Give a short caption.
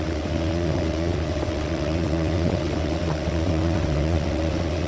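A boat's engine running steadily while underway: a constant low drone with several steady tones.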